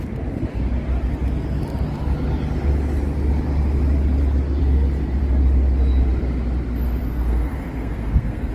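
Steady low rumble of a vehicle engine under general seafront noise, with the wash of waves on the beach.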